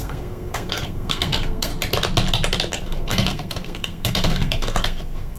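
Typing on a computer keyboard: a quick, uneven run of key clicks.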